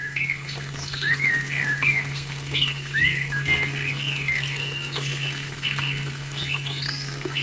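Shallow water trickling and running over a road ford, with small birds singing many quick chirps and whistled notes above a steady low hum.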